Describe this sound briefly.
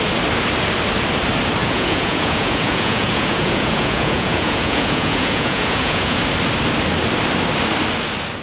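Tropical-storm wind and rain thrashing palm trees.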